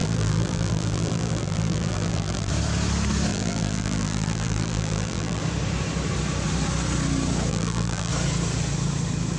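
Low, steady engine rumble, swelling slightly twice and easing off.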